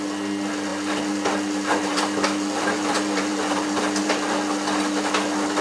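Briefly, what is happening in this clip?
Samsung Ecobubble WF1804WPU front-loading washing machine turning its drum in the wash.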